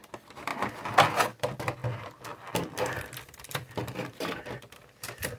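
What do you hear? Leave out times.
Clear plastic blister tray from a collection box clicking, crackling and rattling as a red plastic magnetic card holder is pried out of it by hand.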